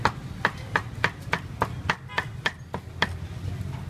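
Cleaver chopping meat on a wooden chopping block: about a dozen sharp, even strikes, roughly three a second, stopping a little past three seconds in.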